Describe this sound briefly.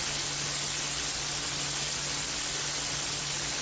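Floodwater rushing through a concrete spillway, a loud rough noise.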